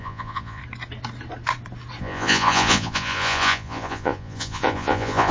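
Handling of a ring light's USB cable and a power bank on a wooden table: scattered light plastic clicks and rustles, with one sharper click nearly one and a half seconds in, over a faint steady low hum.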